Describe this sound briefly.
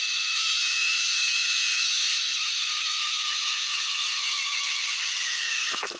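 Zip-line trolley's pulley wheels running fast along the steel cable: a loud steady whine of several tones that sinks a little in pitch as the ride slows.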